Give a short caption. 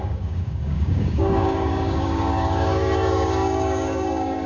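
The air horn of a Norfolk Southern GE ES44AC diesel locomotive blows a series of long blasts, with a shorter one among them, as it approaches. Beneath the horn, the low rumble of the locomotive and its train grows steadily louder as it draws near and passes close by.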